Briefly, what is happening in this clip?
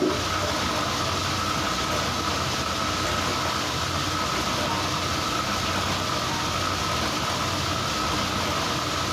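Mustard oil expeller (screw press) running steadily while pressing seed: a continuous mechanical clatter and hum with a steady high tone.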